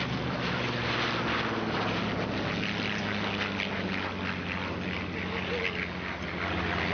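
A Vought F4U Corsair's Pratt & Whitney R-2800 radial and a North American P-51D Mustang's Merlin V-12 droning steadily as the two propeller warbirds fly past low together.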